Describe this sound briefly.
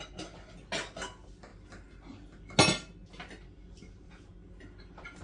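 Forks clinking and scraping on ceramic plates and bowls during a meal, in scattered sharp clicks.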